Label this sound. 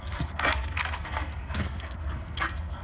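dog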